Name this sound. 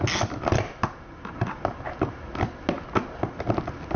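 ratchet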